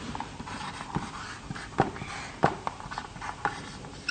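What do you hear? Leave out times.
Dry-erase marker squeaking and scratching on a whiteboard as words are written out, in short irregular strokes.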